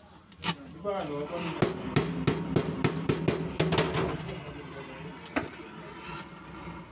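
Chipping hammer knocking slag off fresh weld beads on a steel vehicle floor pan: a quick run of sharp metal knocks for a few seconds, then quieter. Near the end the arc welder's crackle starts.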